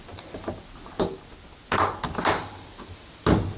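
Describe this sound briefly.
Scattered clicks and light knocks as a spring-wire retaining band is worked around a washing machine's rubber door seal, metal against rubber and the front panel.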